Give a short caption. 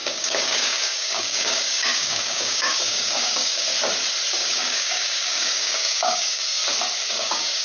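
Meat frying and sizzling in a pot on a gas stove.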